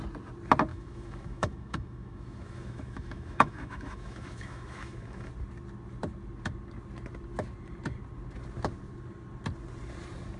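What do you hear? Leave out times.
Light, sharp clicks, about a dozen at irregular intervals, over a faint steady hum inside a car's cabin.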